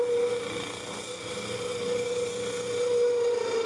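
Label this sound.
wood lathe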